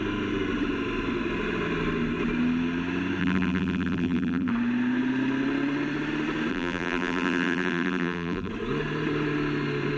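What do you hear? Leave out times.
Sport motorcycle engine heard from on the bike while riding: it rises in pitch as it accelerates and falls away as it eases off, again and again.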